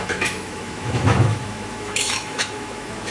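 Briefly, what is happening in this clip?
Spoon and fork knocking and scraping against a glass baking dish and a plate as a portion of baked potato-and-minced-meat gratin is cut and served. There are a few separate knocks.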